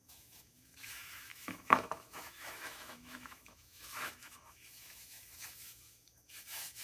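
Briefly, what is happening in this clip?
Heart-shaped naphthalene mothballs crushed and ground in gloved hands.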